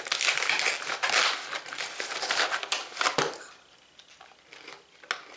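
A plastic snack pouch crinkling as it is handled and opened, with many small crackles for about three and a half seconds, then only a few faint clicks.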